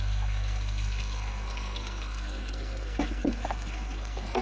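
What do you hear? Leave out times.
Water trickling and splashing steadily over a low hum.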